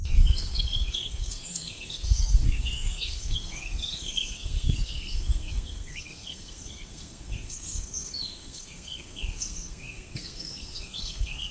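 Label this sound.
birds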